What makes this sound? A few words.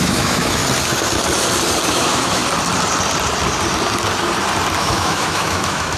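model train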